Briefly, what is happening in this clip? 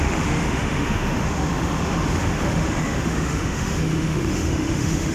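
Steady city street traffic noise: a continuous hum of cars on the road running beside the promenade, with no single vehicle standing out.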